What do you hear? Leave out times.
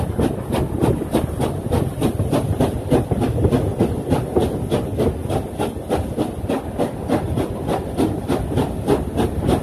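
USATC S160 2-8-0 steam locomotive working a train.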